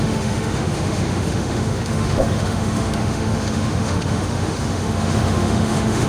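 Citrus washing and grading machine running, oranges rolling over its rotating brush rollers: a steady noisy wash of sound over a low hum, with one sharp knock about two seconds in.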